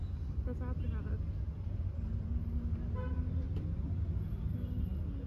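Street traffic rumbling steadily, with a vehicle horn sounding in held tones around the middle.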